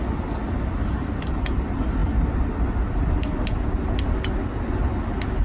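Steady low background rumble, with pairs of short, sharp clicks recurring every second or two.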